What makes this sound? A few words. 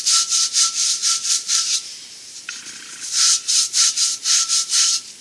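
scouring pad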